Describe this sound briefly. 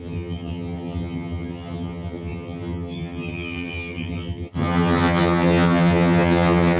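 Surf breaking and washing up a sandy beach.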